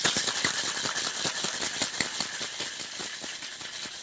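Cocktail shaker being shaken hard, ice rattling inside in a fast, even clatter, like maracas.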